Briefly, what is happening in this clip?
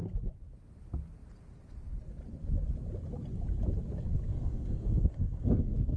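Wind buffeting the camera's microphone in a steady low rumble, with light slaps of water against a bass boat's hull.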